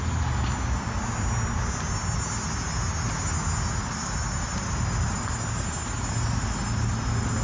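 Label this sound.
insects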